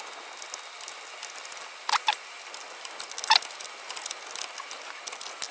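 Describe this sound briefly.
Small sharp clicks and faint scraping as hand tools and fingers work at a camcorder's metal shield case.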